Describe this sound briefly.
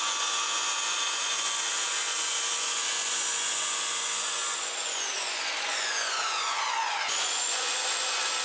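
Ryobi circular saw with an abrasive cutoff wheel grinding through a steel channel, running with a steady high whine.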